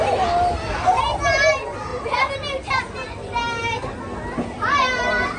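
High-pitched children's voices calling and squealing in a handful of short cries, over the steady noise of children playing.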